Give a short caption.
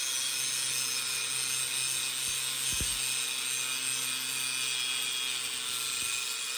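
Angle grinder with an abrasive disc grinding a steel knife blank held in a vise, running steadily under load with a continuous harsh grinding noise.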